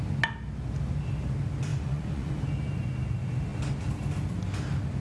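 Steady low background rumble with a few faint, light taps.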